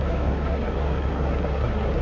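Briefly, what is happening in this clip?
Helicopter in cruising flight: loud, steady drone of the rotor and turbine engine, with a constant high whine over a deep low rumble.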